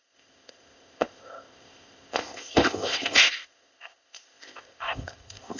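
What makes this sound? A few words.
whip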